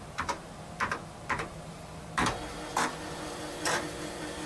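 Keys clicking on a TRS-80 Model III keyboard as the password is typed. About halfway through there is a loud clack, and then the floppy disk drive starts with a steady hum and a couple more clicks as it is accessed.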